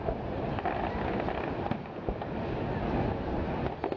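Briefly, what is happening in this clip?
Aerial fireworks shells bursting.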